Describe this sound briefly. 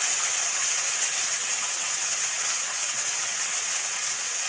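Chopped brinjal, peas, tomato and fenugreek leaves frying in hot oil in a steel kadhai.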